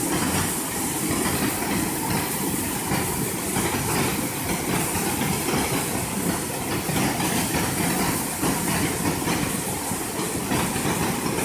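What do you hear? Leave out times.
Steady rushing of river water flowing over a stony bed.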